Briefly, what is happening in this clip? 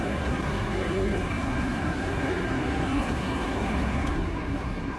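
Onboard sound of an Aston Martin AMR23 Formula 1 car's turbocharged V6 hybrid engine at full throttle.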